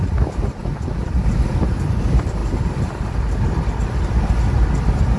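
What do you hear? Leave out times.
Steady road noise inside a moving car's cabin at highway speed: a low tyre-and-engine rumble with wind noise.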